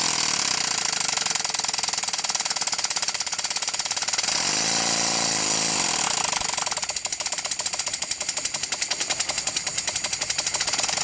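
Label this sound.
steam engine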